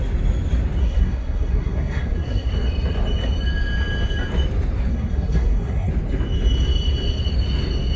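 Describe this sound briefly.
Ballast hopper wagons of a freight train rolling past: a steady rumble of steel wheels on rail, with high-pitched squeals from the wagons that rise and fade.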